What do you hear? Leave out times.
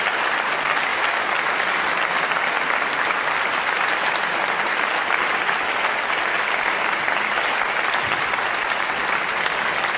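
Concert hall audience applauding.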